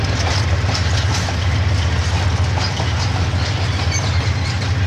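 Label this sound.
train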